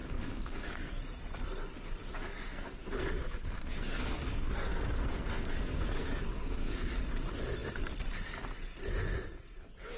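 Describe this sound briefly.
Mountain bike riding fast down a dirt trail: knobby tyres rolling over packed dirt, with frequent knocks and rattles from the bike over bumps and jump landings, over a steady low rumble.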